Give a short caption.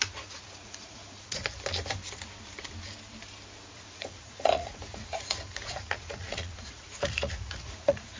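Gloved hands handling and fitting recoil starter parts onto a small two-stroke engine's aluminium crankcase: scattered clicks, taps and scrapes of plastic on metal, in clusters with quiet gaps between, over a low steady hum.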